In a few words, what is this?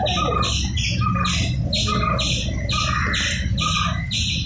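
bird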